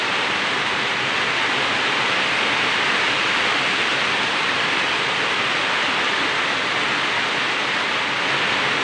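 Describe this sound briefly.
Heavy rain and muddy floodwater rushing down a road and cascading over a bank, a steady rushing hiss of water that never lets up.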